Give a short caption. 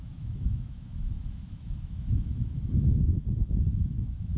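Wind buffeting the microphone.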